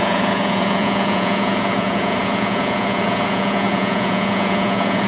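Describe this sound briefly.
Electric stand mixer running steadily, its beater turning through a thick cream-cheese and chocolate filling in a glass bowl.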